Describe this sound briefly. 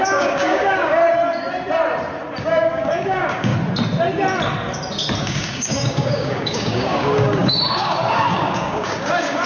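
A basketball game on a hardwood gym court: a ball dribbling and bouncing, sneakers squeaking, and players and coaches calling out, all echoing in the large hall.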